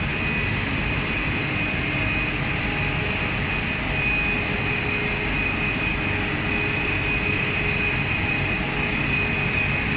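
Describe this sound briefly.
Steady hum and whine of an ABS plastic sheet extrusion line running, with several held tones.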